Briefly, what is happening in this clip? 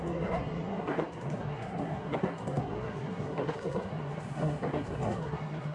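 701 series electric train running along the line, heard from inside its rear cab: a steady running hum with wheels clicking irregularly over the rail joints.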